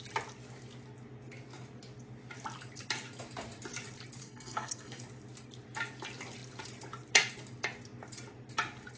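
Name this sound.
stirring pot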